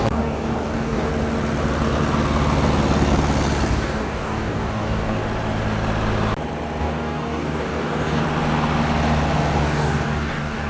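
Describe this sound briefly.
Tractor engines running steadily as the tractors travel, the sound changing abruptly a few times.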